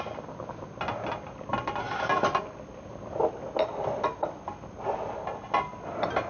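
Metal kitchenware clinking and knocking: a round baking tray and a steel stockpot being handled on the stove, with irregular light strikes, some ringing briefly.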